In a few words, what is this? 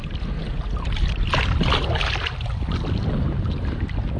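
wind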